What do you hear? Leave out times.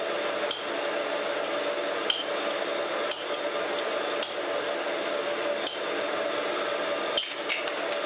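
Hand hammer striking a red-hot steel bar laid across a hardy cutter on an anvil, driving it onto the cutting edge to nick the bar.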